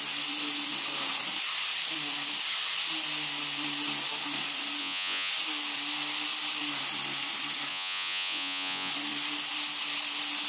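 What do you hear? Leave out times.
Handheld angle grinder with a sanding disc, running steadily as it sands and rounds the edges of small palochina (pine) wood pieces, with a steady hiss throughout.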